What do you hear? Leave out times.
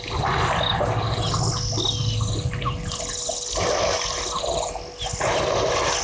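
African elephant herd drinking at a waterhole.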